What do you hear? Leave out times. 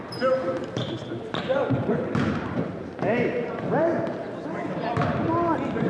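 A basketball bouncing on a hardwood gym floor, with sharp repeated thuds, amid the chatter of spectators and players echoing in the gymnasium.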